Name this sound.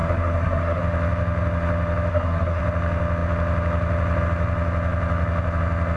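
ultralight aircraft engine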